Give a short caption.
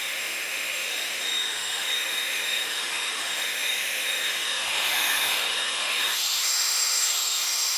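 Handheld cordless vacuum cleaner running steadily on carpet with a motor whine.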